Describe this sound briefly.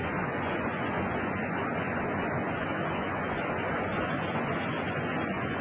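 Flash-flood water rushing in a muddy torrent down a street: a steady, loud rushing noise.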